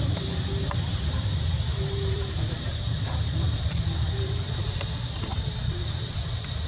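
Steady high-pitched insect chorus of crickets or cicadas, with a low rumble underneath and a few faint clicks.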